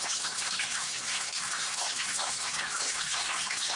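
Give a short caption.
Water dripping in a cave: many small drips over a soft, steady water hiss.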